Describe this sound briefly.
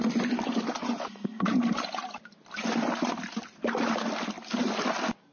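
Water splashing and sloshing in a bucket holding a live snakehead fish.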